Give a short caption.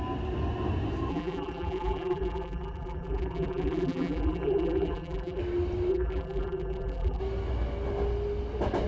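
Hankyu 9000-series train heard from inside the carriage: the whine of its Toshiba IGBT-VVVF inverter and traction motors rises slowly in pitch as the train gathers speed, over a steady rumble of wheels on rail.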